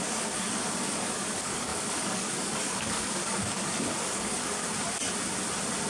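Sukiyaki simmering in a cast-iron pot, a steady bubbling hiss. A few light clicks of wooden chopsticks against the pot and ingredients, the sharpest about four and a half seconds in.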